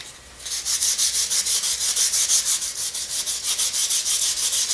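Sandpaper rubbed by hand along a carbon fiber landing gear leg with a thin fiberglass surface layer, sanding off the mold lines. Quick, even back-and-forth strokes, several a second, start about half a second in.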